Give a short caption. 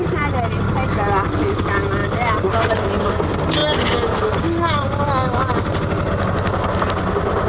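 People's voices over a steady low drone that continues throughout.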